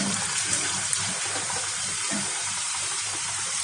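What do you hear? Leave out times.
Samosas deep-frying in hot oil in a kadhai.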